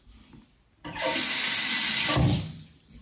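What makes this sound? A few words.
safety razor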